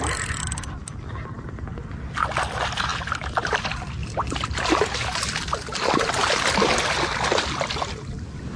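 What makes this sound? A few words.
fish splash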